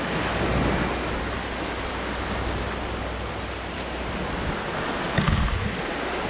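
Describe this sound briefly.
Small waves washing on a shallow sandy shore in a continuous hiss that swells and fades a couple of times. Wind rumbles on the camera microphone.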